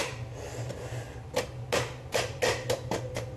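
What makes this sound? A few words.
kitchen utensils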